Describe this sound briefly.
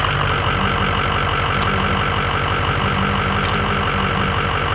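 Pickup truck engine running steadily with a fast, even chatter.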